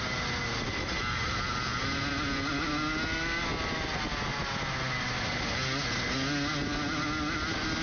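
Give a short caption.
Rotax 125 Junior Max kart's single-cylinder two-stroke engine, heard close from onboard, pulling hard through a lap. The revs climb on the straights and drop back for the corners, over and over.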